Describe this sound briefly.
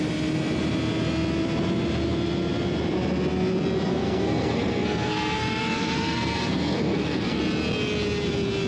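A 2005 Yamaha YZF-R6's inline-four engine with a Yoshimura exhaust, running steadily at high revs.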